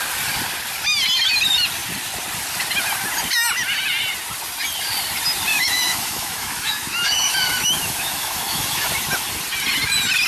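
A flock of seagulls calling again and again, wavering squawks every second or two, the loudest about three and a half seconds in, over a low rush of surf and wind.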